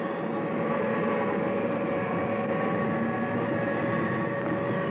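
Steady rushing wind noise of a tornado, with a faint steady hum of a few tones running under it. It drops out for an instant near the end.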